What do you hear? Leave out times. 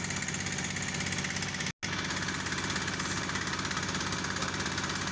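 Single-cylinder horizontal diesel engine running steadily, driving a pump that circulates drilling mud for well drilling.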